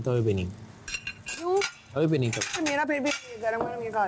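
Plates and cutlery clinking and clattering at a meal table, among background voices.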